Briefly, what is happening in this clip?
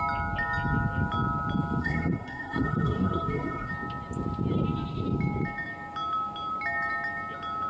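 Wind chimes ringing continuously, several overlapping tones with higher notes coming and going.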